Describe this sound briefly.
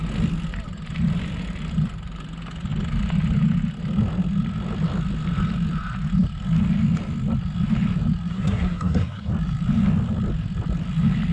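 Mountain bike riding fast over a dirt trail's rollers, filmed from a handlebar-mounted action camera: wind buffeting the microphone and knobby tyres rumbling on the dirt, with scattered rattles and knocks from the bumps.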